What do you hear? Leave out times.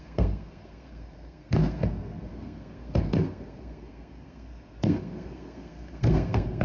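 Aerial firework shells bursting overhead.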